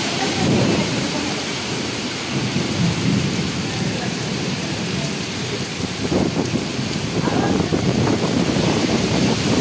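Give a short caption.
Kalbaishakhi (nor'wester) storm: heavy rain and gusting wind making a steady loud hiss, with low rumbles that swell and fade several times.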